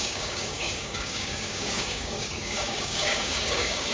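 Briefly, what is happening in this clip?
Water running faintly as paintbrushes are rinsed out, to clear the paint before new colours.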